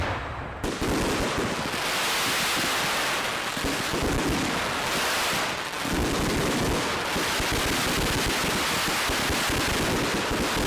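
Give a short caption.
Daylight fireworks battery firing.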